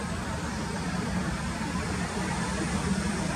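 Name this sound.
diesel train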